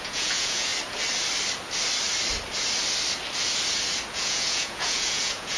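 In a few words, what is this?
spray can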